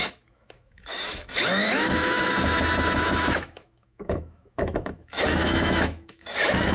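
Cordless drill-driver unscrewing stand-leg screws in a series of motor runs. A few brief blips come first, then one long run of about two seconds whose whine rises as the motor spins up and then holds steady. Several shorter runs follow.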